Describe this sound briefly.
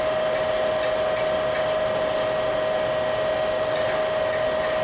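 GE Monitor Top refrigerator's hermetic compressor running steadily with a constant humming tone, working under a fresh refrigerant charge as the evaporator gets cold.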